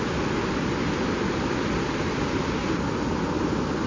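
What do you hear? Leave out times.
Whitewater rapids and falls on a brook, water churning over rock ledges: a loud, steady rush of moving water with no let-up.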